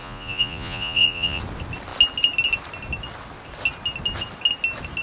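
Scattered short, high tinkling notes like a wind chime, irregularly spaced, over a fluctuating low rumble.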